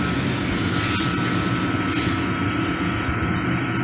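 Loud, steady drone of running plant-room machinery: an even hiss with a few faint steady tones. A brief knock comes about a second in.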